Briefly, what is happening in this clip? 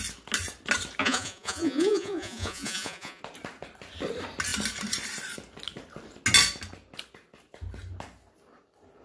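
Steel plates and a fork clinking, knocking and scraping as noodles are eaten quickly, with many short clicks throughout.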